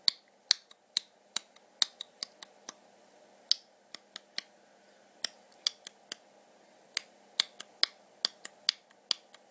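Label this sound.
click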